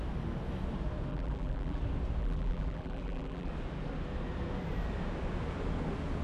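Steady city street noise, mostly passing road traffic with a low rumble.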